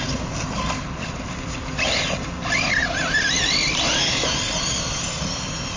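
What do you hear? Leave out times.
Arrma Talion 6S RC truck's brushless electric motor whining at a distance through high grass.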